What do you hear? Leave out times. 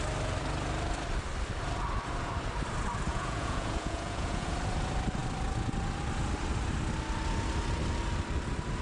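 Go-kart engine running on track, picked up by an onboard camera under heavy wind and road noise.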